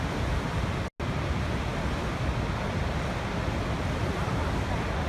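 Steady low rushing roar of a huge waterfall, Niagara's Horseshoe Falls, with water pouring over the brink. The sound cuts out for an instant about half a second in.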